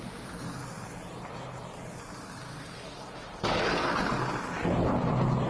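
Steady heavy rain hiss, then a sudden sharp thunderclap about two-thirds of the way in that rolls into a louder low rumble a second later. The recording is processed as '8D' audio, panned around the listener.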